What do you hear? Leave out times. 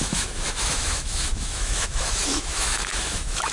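Rustling and handling noise from a padded winter suit and ice-fishing gear close to the microphone, a rough scratchy noise in short uneven strokes.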